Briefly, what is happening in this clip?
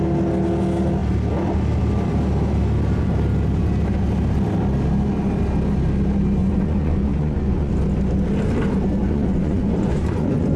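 SVARZ-MAZ-6235.00 trolleybus running, with a steady low rumble and an electric motor whine that slowly rises in pitch as it gathers speed.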